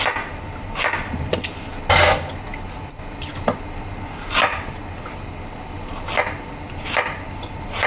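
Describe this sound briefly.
Kitchen knife chopping through white radish (daikon) and knocking on a wooden cutting board. The chops come singly at an uneven pace.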